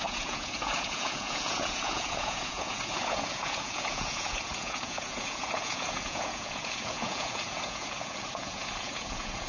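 A pair of oxen and a plough sloshing through a flooded, muddy field: a steady wash of splashing water with irregular squelches and splashes from hooves and feet.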